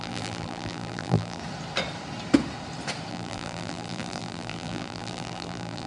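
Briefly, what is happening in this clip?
Oil heating in a pan over a gas burner, a steady low hiss and faint bubbling.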